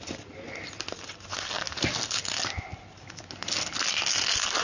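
Wrapping paper being torn and crinkled by hand as a small gift is unwrapped, the rustling and tearing coming in uneven spells, loudest about two seconds in and again near the end.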